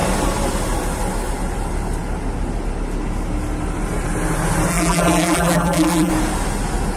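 Road noise heard from inside a moving car on a wet road as a column of six-wheeled KamAZ army trucks drives past in the other direction. About four and a half seconds in, a close truck's engine hum and tyre hiss on the wet tarmac swell louder for a couple of seconds, then ease off.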